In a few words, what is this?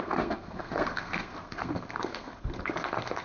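bubble wrap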